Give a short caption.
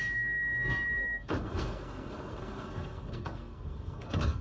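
Alstom Citadis tram standing at a stop.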